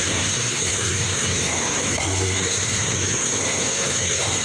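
Macaroni sizzling in a metal karahi on a gas stove, a steady hiss, while a spatula stirs it through.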